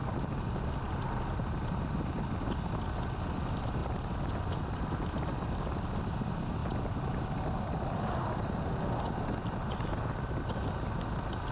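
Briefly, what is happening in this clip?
Steady wind rush over the microphone mixed with the running of a Suzuki S40's single-cylinder engine, cruising at an even road speed.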